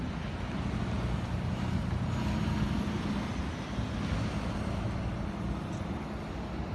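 Road traffic passing close by on a slush-covered street: car engines and a box truck running, with tyres hissing through the wet snow and swelling as vehicles go by.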